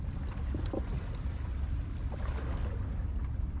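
Steady wind rumble on the microphone over small waves lapping against shoreline rocks.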